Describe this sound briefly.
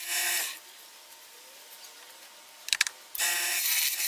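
Wood lathe turning a spinning wooden candlestick blank while a hand-held turning tool cuts it, a loud scraping hiss of shavings coming off.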